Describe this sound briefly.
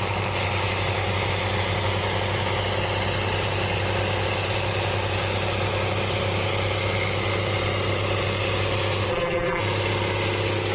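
Diesel engines of farm machinery running steadily: a combine and grain-cart tractor at a distance.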